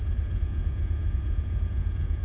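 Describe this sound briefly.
Steady low rumble of a ship's running machinery heard on the bridge, with a faint steady hum above it.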